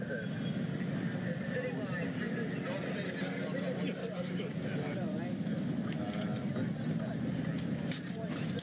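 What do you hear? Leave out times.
Indistinct voices of several people talking over one another, above a steady low engine hum, with scattered short clicks and knocks.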